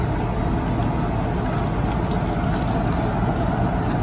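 Steady low engine rumble with no change in pitch or level.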